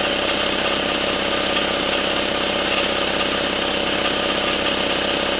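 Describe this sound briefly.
1993 Craftsman 30-gallon, 5 HP, 240 V air compressor running steadily with air being drawn off.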